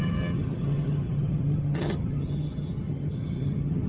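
Steady low background rumble, with a short high-pitched tone just after the start and a single sharp click about two seconds in.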